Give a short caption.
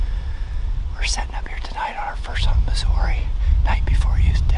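A man whispering.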